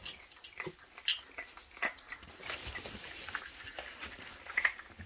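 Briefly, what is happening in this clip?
A litter of Shetland sheepdog puppies crunching dry puppy kibble: a fast, irregular patter of small crisp crunches.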